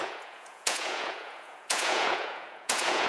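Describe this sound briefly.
Bulgarian Arsenal SAM7SF milled-receiver AK rifle in 7.62x39 firing semi-automatic.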